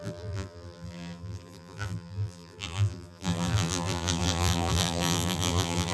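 Thick peanut sauce with matooke boiling in a pot: dense bubbling and popping that starts abruptly about three seconds in. Before that there are only a few faint clicks over a low steady hum.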